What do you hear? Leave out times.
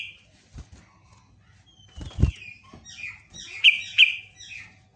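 Yellow-vented bulbul (trucukan) singing in short bursts of loud chirped notes.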